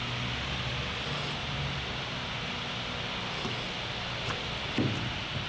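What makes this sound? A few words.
background noise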